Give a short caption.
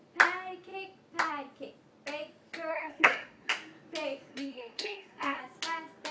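Hands clapping a patty-cake rhythm, about a dozen sharp claps.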